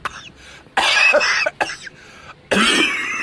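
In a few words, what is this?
cough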